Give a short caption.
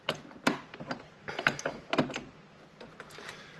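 Handling noise at a wood lathe: a wooden block with a bolt through it bumped and turned over against the lathe's tool rest and bed, giving scattered clicks and knocks.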